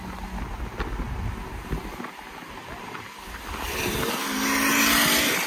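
Two BMW 340i sedans with turbocharged straight-six engines racing side by side at full throttle. Their engine note rises steadily in pitch, and a loud rush of wind and exhaust builds from about three and a half seconds in as they pull away from the filming car.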